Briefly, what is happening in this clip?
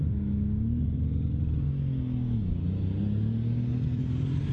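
Case IH super stock pulling tractor's turbocharged diesel engine under full load, dragging the weight sled.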